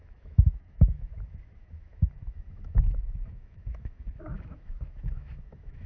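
Water sloshing and slapping against a capsized, swamped canoe and its camera housing at the waterline, with irregular low knocks and thumps as the canoe is pushed through the river. The strongest thumps come about half a second in, at one second and at three seconds.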